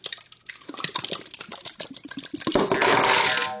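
Slime squelching and crackling with many small sticky pops as it is pulled and poured out of a plastic bottle, turning into a denser, louder wet squelch for about a second near the end.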